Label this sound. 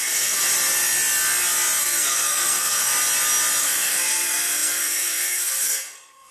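table saw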